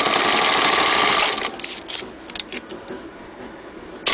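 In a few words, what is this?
sewing machine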